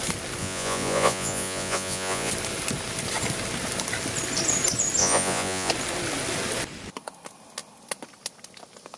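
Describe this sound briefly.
Rain pattering steadily on a tarp shelter.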